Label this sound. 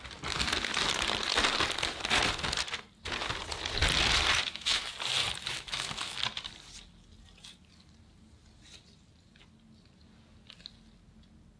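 parchment paper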